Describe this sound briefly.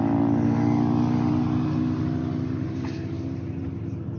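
A motor vehicle's engine passing close by.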